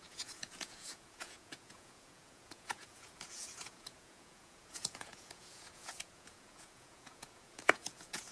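Stiff printed photo cards handled and flipped one after another: scattered light clicks and brief paper swishes, with the sharpest click near the end.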